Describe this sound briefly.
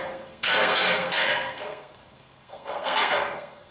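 Steel parts of a Harbor Freight band saw mill's bed being shifted by hand.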